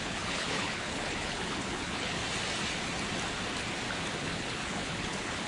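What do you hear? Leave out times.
Steady rain falling, an even hiss of many drops with no thunder.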